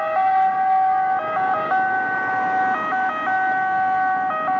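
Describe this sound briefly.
Italian emergency ambulance's two-tone siren wailing continuously, alternating between a high and a low note as the ambulance runs with lights and siren.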